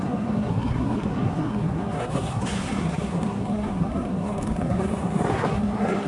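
A boat's engine running steadily with a low drone, with two brief hissing rushes, about two and a half seconds in and again near the end.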